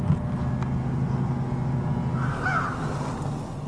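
A steady low mechanical hum, with a short bird call about two and a half seconds in.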